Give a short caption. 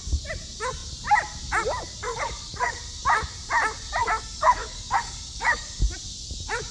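Dogs barking in play.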